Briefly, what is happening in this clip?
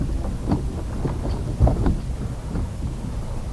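Irregular dull knocks and thumps as a landing net holding a chinook salmon bumps against the plastic hull of a Perception Pescador Pilot 12.0 kayak.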